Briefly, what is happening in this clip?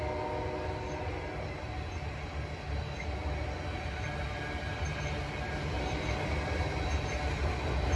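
Heavy freight train passing close by.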